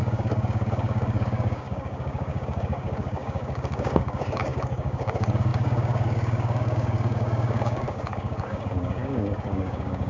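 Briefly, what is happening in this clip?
Motorcycle engine running steadily while riding.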